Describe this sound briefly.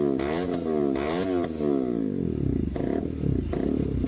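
KTM RC 200's single-cylinder engine running through an aftermarket SC Project silencer on a full-system bend pipe. It is revved in about six quick throttle blips.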